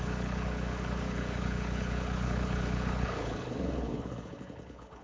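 A HonestPro YAE3083 4000 W portable gasoline generator engine runs steadily, then is switched off a little over three seconds in. It winds down with falling pitch and fades out over about two seconds.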